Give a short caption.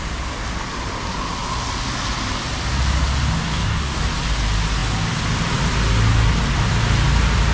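Road traffic passing in the street.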